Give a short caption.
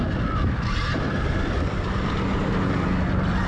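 Electric dirt bike racing on a motocross track: the motor's whine rises and falls in pitch with the throttle over a steady rush of wind and ground noise.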